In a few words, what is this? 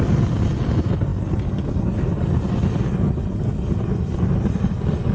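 propane burner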